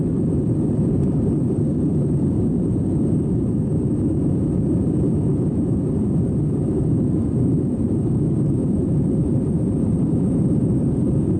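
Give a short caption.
Steady roar of a jet airliner's engines and airflow heard inside the passenger cabin, climbing out after takeoff. A faint steady high whine sits over it.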